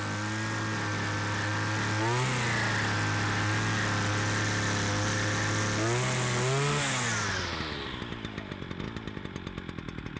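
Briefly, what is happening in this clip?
A BCH 400T brushcutter's small two-stroke petrol engine catches on a pull of the starter rope and runs at a raised idle.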